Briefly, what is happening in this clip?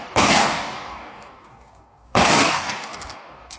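Three loud gunshots.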